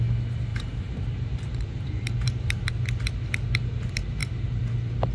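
Steady low hum of an idling engine, with a quick run of about ten short high chirps starting about two seconds in and lasting about two seconds.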